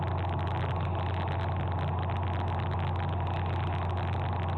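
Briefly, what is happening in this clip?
Motor scooter engine running steadily under way, heard from on board as a loud, even drone.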